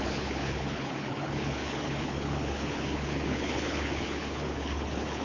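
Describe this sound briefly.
Mountain river rushing, a steady hiss of fast-running water.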